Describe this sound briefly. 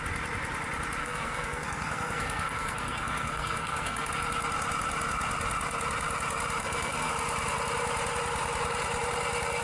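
Kubota RT120 horizontal single-cylinder diesel engine of a two-wheel walking tractor running under load as it tills a muddy paddy, with a fast, even knocking beat.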